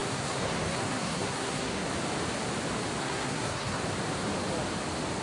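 Yudaki Falls, a broad cascade sliding down a rock face, rushing steadily, heard close to its base.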